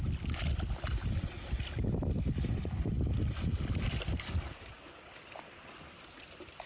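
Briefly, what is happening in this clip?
Wind buffeting the microphone as a low, uneven rumble, in two spells with a quieter lull between them, over faint water and a few light clicks.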